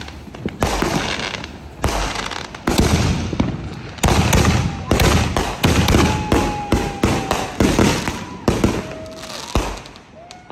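Consumer aerial fireworks going off in a run of sharp bangs and crackles. The bangs come thick and fast from about four and a half seconds in, with a faint falling whistle among them, then thin out before one last loud bang near the end.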